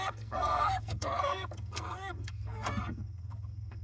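A hen clucks in a run of short repeated calls, about two a second, that die away about three seconds in. A steady low hum runs underneath.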